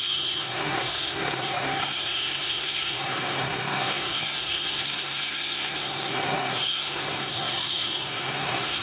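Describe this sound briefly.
Troy-Bilt four-stroke sidewalk edger running under load, its two carbide-tipped circular saw blades grinding into a tree stump. The engine note sags and climbs again several times as the blades bite and free up.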